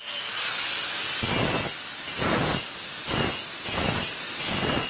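Angle grinder cutting into a ceramic floor tile, cutting in sharply just after the start with a steady high grinding that swells about once a second as the disc is worked around to cut a round hole in the tile.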